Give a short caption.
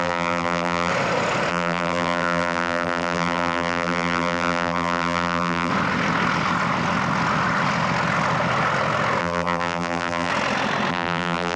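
Diesel locomotive hauling a train of tank wagons approaching and drawing alongside.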